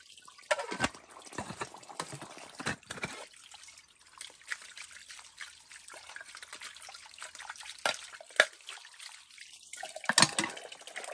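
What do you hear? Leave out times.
Water trickling in a small forest stream.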